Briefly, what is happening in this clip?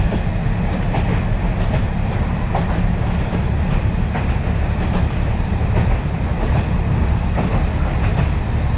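KiHa 40 series diesel railcar running at speed, heard from inside the car.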